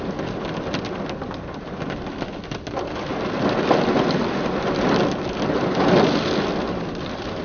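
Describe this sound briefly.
Steady rain drumming on a car windshield, heard from inside the car.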